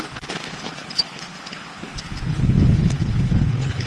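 Scattered light clicks and rustles as a dome tent is put up, its poles and fabric being handled. A louder low rumble comes in about two seconds in and lasts about a second and a half.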